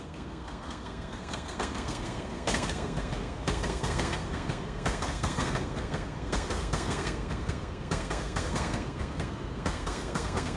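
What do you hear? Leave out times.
R160A subway train pulling into an elevated station.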